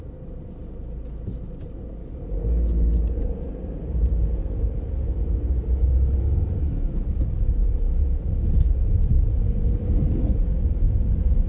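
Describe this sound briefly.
Car driving slowly on a snow-covered road, heard from inside the cabin: a steady low rumble of engine and tyres on snow, with scattered light clicks.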